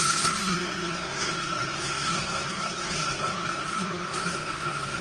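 A machine running steadily in the background: an even hum with a few constant tones and a hiss. A brief knock comes just before the end.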